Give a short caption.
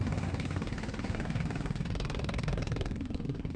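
The 1952 Wisconsin AHHD air-cooled single-cylinder engine runs at a slow, even beat, driving a DeVilbiss four-cylinder two-stage compressor pump.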